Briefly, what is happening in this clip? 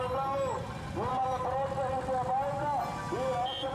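A voice calling out in long, drawn-out phrases, repeated several times, each one rising, holding and falling in pitch, over the steady rumble of crowded street traffic.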